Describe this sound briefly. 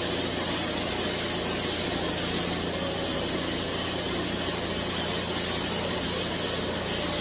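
Fuji Q4 Platinum HVLP turbine running with a steady hum while the spray gun hisses on and off in repeated passes, spraying clear lacquer.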